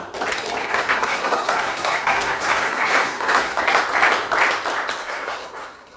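Small audience applauding: many hands clapping in a dense patter, which fades out about five and a half seconds in.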